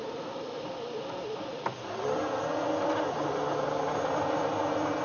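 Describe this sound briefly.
Motors of a Bambu Lab P1S 3D printer and its AMS filament unit whirring steadily as the printer begins its first print.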